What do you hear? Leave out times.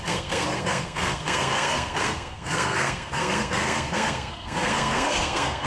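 Rock-racing buggy's engine revving hard in rapid repeated throttle blips as it crawls and bounces up a rocky climb, with many sharp knocks and cracks mixed in.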